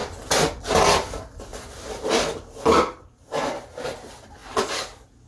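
A knife sawing through the side of a corrugated cardboard box in a series of short, irregular strokes, with one loud thump about three seconds in.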